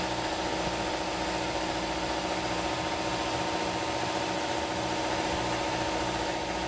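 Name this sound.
air compressor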